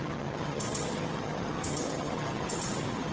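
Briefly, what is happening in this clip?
Computer mouse button clicks while navigating a DVR settings menu: about a dozen and a half short, sharp clicks at irregular intervals, some in quick pairs, over a steady hiss.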